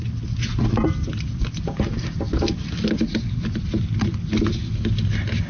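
Irregular light clicks and taps from a serpentine belt being worked by hand around its pulleys while the spring-loaded tensioner is held back with a ratchet and extensions, over a low steady hum.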